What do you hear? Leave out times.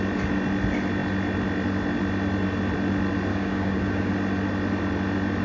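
Steady electrical hum with a low buzz and an even hiss, a faint room tone.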